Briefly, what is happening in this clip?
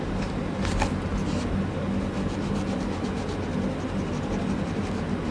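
Pencil scratching on drawing paper in quick, short shading strokes, over steady background noise with a low hum.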